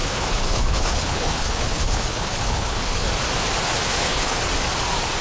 Tempelhof, Berlin, Deutschland - leaves in wind
leaves in wind
(Sony PCM D50)
27 March 2016, ~14:00